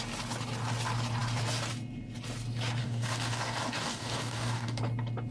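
A paper towel rubbed and wiped over a projector's plastic case and lens housing: a soft crinkling rustle with small clicks, over a steady low hum.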